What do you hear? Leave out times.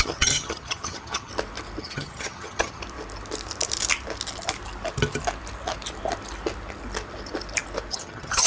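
Crunching and chewing of a mouthful of spicy green papaya salad (som tam) with squid: many sharp crackly bites follow one another throughout.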